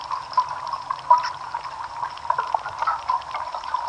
Rukliai, Lithuania, lake Giedrys underwater